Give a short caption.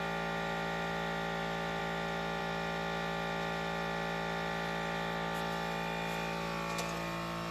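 Steady machine hum made of many fixed tones, unchanging throughout.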